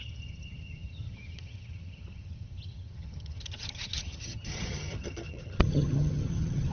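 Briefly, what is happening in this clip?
Fishing reel and tackle handled quietly, with faint ticks.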